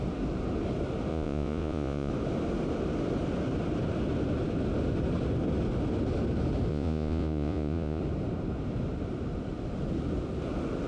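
Steady rushing of wind and ocean waves, with wind buffeting the microphone.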